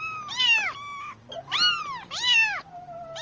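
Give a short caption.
Kittens mewing over and over: high-pitched calls that rise and fall in pitch, often two or three close together, with short gaps between.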